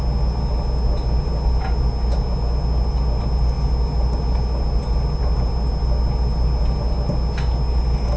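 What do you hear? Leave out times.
Steady low hum and rumble of background room noise, with a couple of faint ticks.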